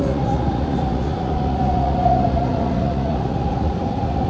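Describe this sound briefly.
Hanshin 5500 series electric train running, heard from the driver's cab.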